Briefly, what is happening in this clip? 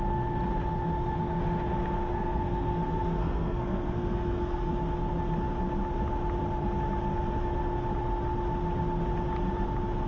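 Ryvid Anthem electric motorcycle riding along, its motor whining at a steady pitch under heavy wind noise on the microphone.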